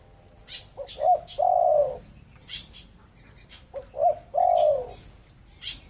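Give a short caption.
A dove cooing over and over.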